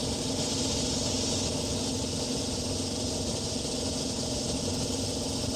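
Steady, even chorus of insects, a high continuous hiss, over a low steady drone.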